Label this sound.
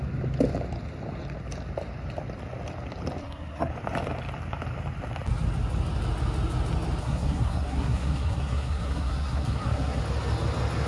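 pickup truck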